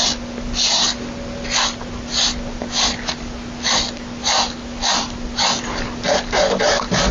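Paintbrush swishing over the wooden cabinet in short back-and-forth strokes, faint, about a dozen strokes coming a little faster near the end.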